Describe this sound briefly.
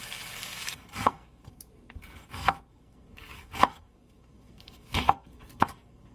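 Tofu steaks sizzling steadily in oil in a frying pan.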